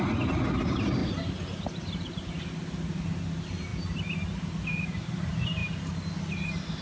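Hot air balloon's propane burner firing in a loud roaring blast that cuts off about a second in, followed by small birds chirping in short calls.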